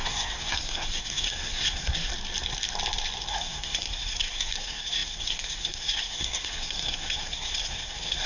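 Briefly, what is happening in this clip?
Underwater ambience: a steady, dense crackle of small clicks.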